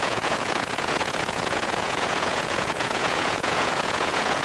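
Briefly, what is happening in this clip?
Loud, steady wind rush on a camera mounted under a Piper Cherokee's wing, over the engine at full power during takeoff and climb-out.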